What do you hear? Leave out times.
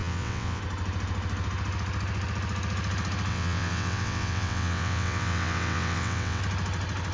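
Honda CBR125R's single-cylinder four-stroke engine.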